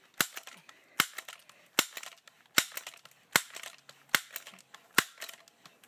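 A pellet gun's action clicking sharply as it is worked: about nine clicks, evenly spaced a little under a second apart.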